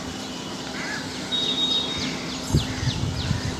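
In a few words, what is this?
hair rubbing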